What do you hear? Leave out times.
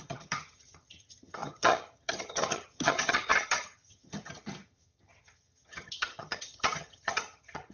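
Hand work on engine-bay parts: irregular clicks, knocks, rattles and scraping of plastic and metal components being handled and fitted, in bursts with short pauses.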